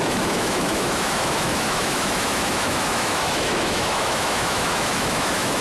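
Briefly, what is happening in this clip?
Loud, steady wind rush over the microphone of a camera on a motorcycle at highway speed. It is a dense, even noise with no clear engine note standing out.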